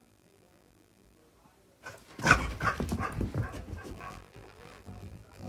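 A dog's sounds during a burst of bedtime zoomies, starting suddenly about one and a half seconds in after near quiet as it bolts from its bed down the hallway.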